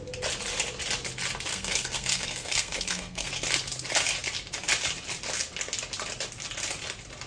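Clear plastic snack bag of yogurt-covered pretzels crinkling steadily as it is handled to get the pretzels out.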